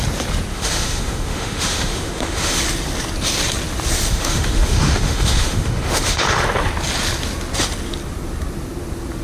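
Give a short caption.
Wind buffeting the microphone in a low, steady rumble.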